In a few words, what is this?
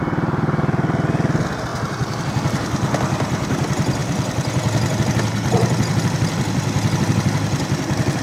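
level crossing alarm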